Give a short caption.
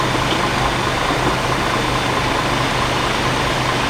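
Road-rail fire truck's diesel engine idling, a steady hum under an even hiss.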